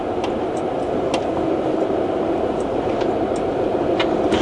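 Camper van driving slowly over a gravel track, heard from inside the cab: a steady hum of engine and tyres with a few faint ticks.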